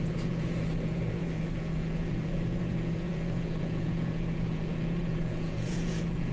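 Steady low electric hum with a faint hiss beneath it, and a brief soft hiss near the end.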